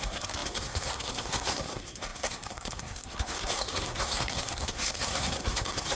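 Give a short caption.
Mountain bike riding fast over a dirt singletrack: knobby tyres crunching over dry leaves and the bike rattling over bumps, with many sharp knocks.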